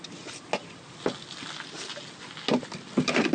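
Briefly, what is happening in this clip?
Empty plastic yogurt containers knocking and scraping against the floor of a plastic storage bin as they are set in place one by one.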